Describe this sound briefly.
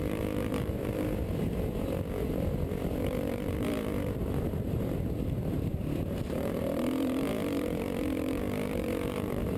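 Four-stroke dirt bike engine running hard at high revs as the bike races over rough desert ground, heard from the rider's helmet camera. The sound holds steady throughout.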